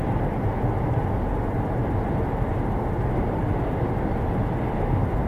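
Steady low rumble of road and engine noise inside a car cruising at highway speed, as picked up by a dashcam.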